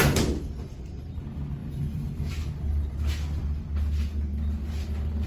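Elevator doors of a vintage Westinghouse hydraulic elevator bang shut just after the start. This is followed by a steady low rumble from the hydraulic drive as the car gets under way, with a couple of faint clicks.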